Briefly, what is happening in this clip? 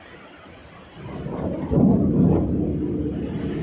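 Rain falling steadily.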